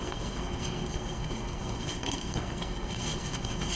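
Trading cards being handled and sorted by hand: faint sliding and ticking, with one sharper tap a little over two seconds in, over a steady low hum.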